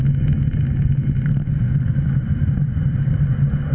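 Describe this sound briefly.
Mountain bike rolling fast down a dirt and gravel trail: a steady low hum and rumble from the knobby tyres and coasting rear hub, with small clicks and rattles over rocks and wind on the camera microphone.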